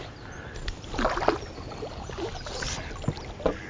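Water splashing and trickling in a few short bursts, with a couple of sharp clicks in between.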